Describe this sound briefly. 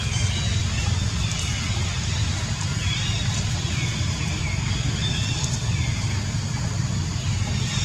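Outdoor forest ambience: a steady low rumble under a faint, constant high insect drone, with many short high chirps, several of them falling in pitch, repeating throughout.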